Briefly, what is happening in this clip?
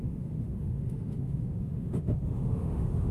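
Steady low rumble of an Airbus A330 airliner heard from inside the cabin: engine and airflow noise.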